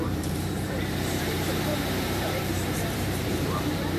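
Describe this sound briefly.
Class 150 Sprinter diesel multiple unit heard from inside the carriage as it pulls away under power.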